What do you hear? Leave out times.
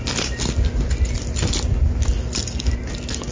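Plastic shrink-wrap on bars of soap crinkling and crackling as they are handled and shifted, with small clicks and handling bumps.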